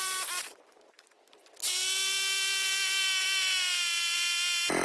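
A power drill's motor whining in two runs: a short one at the start, then after a second's pause a longer run of about three seconds whose pitch sags slightly under load. Near the end it gives way abruptly to an engine running.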